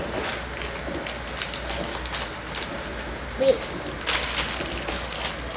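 Handling of a Lego set's packaging: a plastic bag of pieces rustling and crinkling, with many light clicks and taps against the cardboard box and table, and a louder crinkle near the end.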